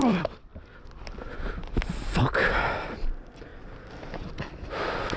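A motorcycle crash heard from the rider's helmet camera: a falling cry as the bike goes down, then hard breathing and gasps, with a few sharp knocks and scrapes.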